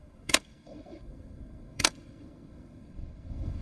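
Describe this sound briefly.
Crosman Inferno .22 spring-powered break-barrel air rifle firing.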